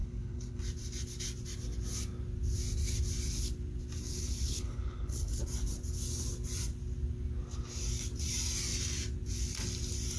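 Vine charcoal scratching across drawing paper in repeated, irregular strokes, some short and some held for about a second, with a dry hiss.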